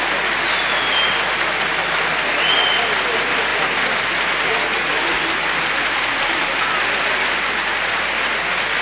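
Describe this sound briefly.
A concert audience applauding steadily, with voices in the crowd.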